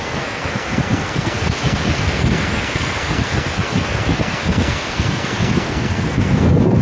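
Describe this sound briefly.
Wind gusting irregularly across a phone microphone, with the steady rushing hiss of a river flowing around boulders underneath.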